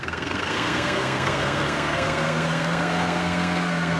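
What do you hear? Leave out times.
Jeep Wrangler engine revving hard as it claws up a steep dirt bank, its mud tyres spinning and throwing dirt.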